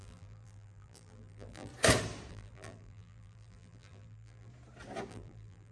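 Knocks and thuds at a snack vending machine's push-flap delivery door as it is pushed open and reached into. There is one loud knock about one and a half seconds in and smaller knocks later, over a steady low hum.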